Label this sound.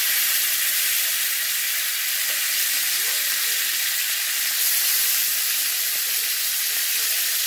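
frying meat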